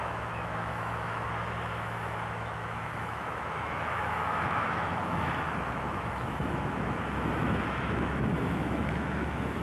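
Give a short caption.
Vehicle noise: a steady low engine hum.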